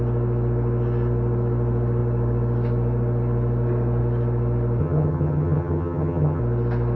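Microwave oven running: a steady electrical hum with no change in pitch or level, and a few faint ticks.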